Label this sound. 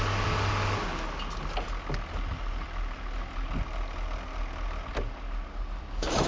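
engine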